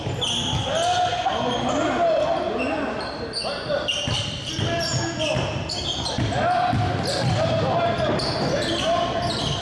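Basketball game sounds in a reverberant gym: a basketball bouncing on the hardwood floor as it is dribbled, short high squeaks of sneakers on the court, and indistinct voices calling out.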